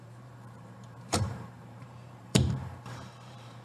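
Two sharp clicks about a second apart as a hex driver works a small screw into a plastic bracket on an RC mini crawler chassis, the tool and parts knocking against each other.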